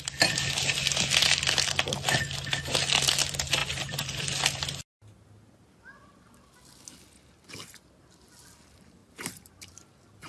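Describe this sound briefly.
Hands squishing, pressing and pulling apart slime: dense crackling, popping and wet clicking, with foam beads crunching in clear slime and a clay-like slime being torn.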